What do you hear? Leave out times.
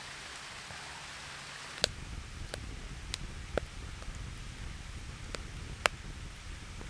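Wood fire burning in an upright split log (a Swedish torch).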